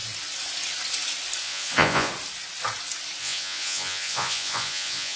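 Guanciale and garlic sizzling in oil in a frying pan, a steady hiss. Over it come a few scattered knife chops on a wooden cutting board as greens are cut; the loudest knock comes about two seconds in.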